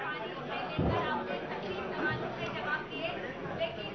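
Indistinct chatter of several people talking over one another in a hall, with a single thump about a second in.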